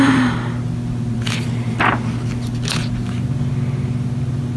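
Paper rustling with a few light taps as large photo prints are handled: a short rustle right at the start, then three sharp ticks over the next few seconds, over a steady low hum.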